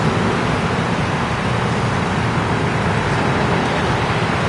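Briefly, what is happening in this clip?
Steady low outdoor rumble.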